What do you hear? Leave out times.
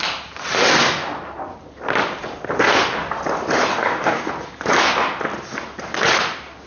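Large sheets of drawing paper being torn, shaken and crumpled by hand: a string of loud rustling, ripping swishes with short quieter gaps between them.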